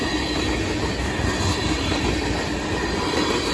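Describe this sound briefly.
Freight cars of a long manifest train (tank cars, autoracks and covered hoppers) rolling past: a continuous heavy noise of steel wheels on the rails, with a faint high wheel squeal.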